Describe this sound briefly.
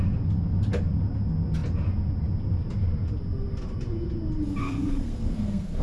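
Siemens Combino tram (GVB 13G) running on its rails, heard from the driver's cab: a steady low rumble with scattered clicks of the wheels over rail joints and points.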